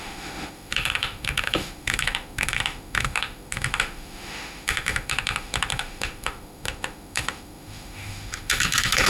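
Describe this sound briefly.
Typing on a KBD8X MKII tenkeyless mechanical keyboard in its nearly stock build: brass plate, no foam, Holy Panda tactile switches, stock Zeal stabilizers and PBT keycaps, which the builder says has some spring ping. Keystrokes come in runs separated by short pauses.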